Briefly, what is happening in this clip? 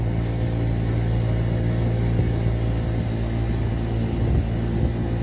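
Honda Tact scooter's small single-cylinder engine running steadily under load while climbing a mountain road, with wind and road noise.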